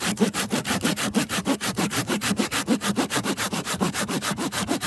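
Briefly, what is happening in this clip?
Hand saw with a wooden handle cutting through a fallen branch in quick, even back-and-forth strokes.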